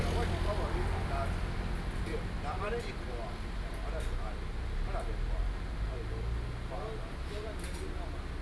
中央北路, Beitou District, Taipei City - Around the corner